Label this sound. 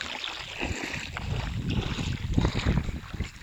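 water splashing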